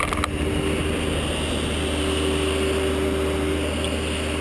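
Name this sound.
wind noise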